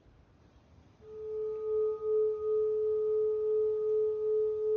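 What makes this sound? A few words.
chime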